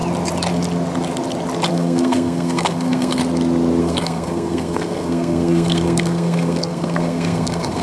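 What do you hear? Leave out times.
A dog gnawing and chewing a chunk of raw green tripe: irregular wet clicks and smacks of its teeth working the meat. A steady low hum comes and goes in the background.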